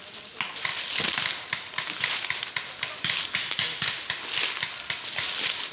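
Footsteps crunching through dry leaf litter and brushing through undergrowth: a dense run of irregular crackles and snaps of leaves and twigs.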